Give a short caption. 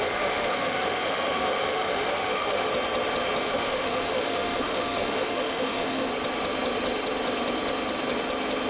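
Milling machine running steadily, its spinning cutter facing the top of a metal valve guide-cover held in the vise.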